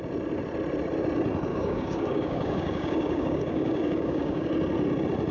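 Small outboard motor running steadily at low trolling speed.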